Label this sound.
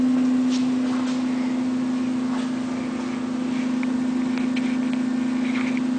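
hum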